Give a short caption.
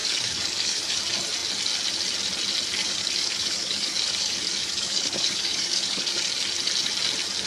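Battered frog pieces frying in hot oil in a pan: a steady, high sizzle with faint scattered crackles.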